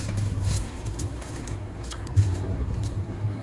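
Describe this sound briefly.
Aluminium foil crinkling in faint, irregular crackles as hands press and a wooden rolling pin rolls dough spread on it, over a faint steady low hum.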